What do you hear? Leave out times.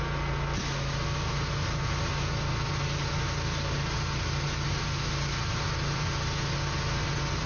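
Pressure washer's engine running steadily.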